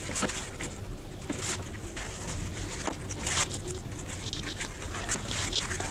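Thin layers of freshly cooked flatbread being peeled apart by hand: soft papery rustling with a few light clicks, the sharpest a single click about two and a half seconds in.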